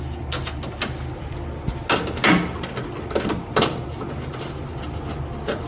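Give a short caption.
Scattered light clicks and knocks of hands working the radiator's upper mount bracket and rubber bushing loose, over a faint steady low hum.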